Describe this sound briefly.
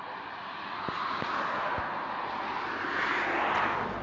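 Road traffic: several cars passing one after another on the road alongside, each a swelling and fading rush of tyres and engine. In the first pass the engine's pitch drops as it goes by.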